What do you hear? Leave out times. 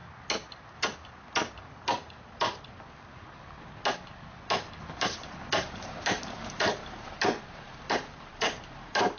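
Small sledgehammer striking a steel swing hanger bolt, driving it down into a pressure-treated yellow pine beam.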